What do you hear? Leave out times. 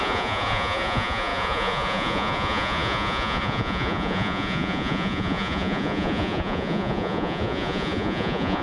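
Water rushing and a rider's body sliding at speed through an enclosed high-speed body slide tube: a loud, steady rushing rumble with no breaks.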